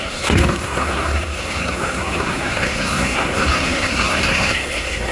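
Water rushing steadily down a whirlpool drain hole, with one sharp splash about half a second in as a small die-cast toy tow truck is dropped into the vortex.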